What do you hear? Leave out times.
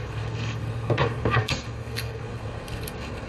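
Scissors cutting rose stems.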